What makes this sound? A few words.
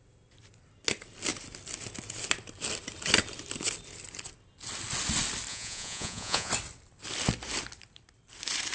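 paper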